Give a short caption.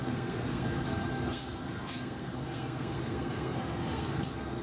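CC 203 diesel-electric locomotive idling with a steady engine hum, and irregular short hisses over it.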